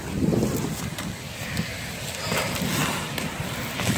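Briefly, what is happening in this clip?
Irregular scuffing and scraping on sand and gravel with scattered knocks, as a man grapples with a large sea turtle and heaves it off its back.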